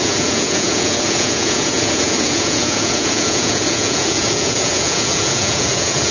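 Buckwheat hulling and separating machine running with a loud, steady mechanical noise.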